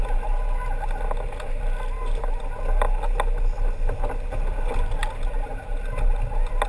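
Sportfishing boat's engine running in gear, a steady low rumble with water rushing along the hull. A few sharp knocks are heard in the second half.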